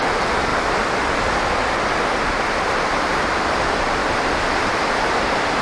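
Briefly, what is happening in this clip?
Small waves washing in over a sand and pebble beach.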